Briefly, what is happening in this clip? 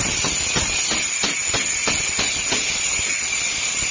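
Angle grinder cutting into a steel bar.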